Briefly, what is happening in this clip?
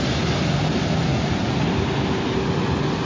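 Steady drone of a distant motorboat engine, holding one even pitch, over a constant wash of noise.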